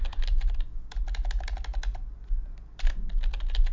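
Typing on a computer keyboard: a quick run of keystroke clicks with a brief pause about two and a half seconds in.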